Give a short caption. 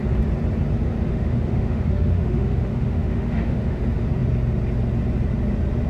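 Volvo B8RLEA articulated bus's Volvo D8K six-cylinder diesel engine running as the bus drives along, heard from inside the passenger cabin. It makes a steady low drone with a fainter wavering tone above it.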